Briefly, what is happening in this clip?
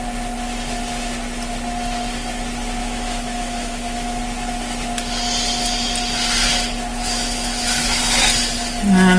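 Electric pottery wheel motor running with a steady hum and a higher whine.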